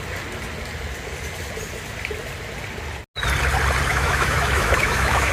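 Creek water running and trickling. About three seconds in the sound cuts out for a moment and comes back louder, with a low rumble underneath.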